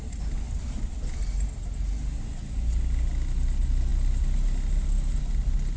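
Car engine and road rumble heard from inside the moving vehicle, a steady low drone that grows louder about two and a half seconds in.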